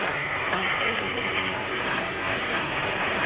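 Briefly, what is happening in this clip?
Spectators applauding steadily after a dive.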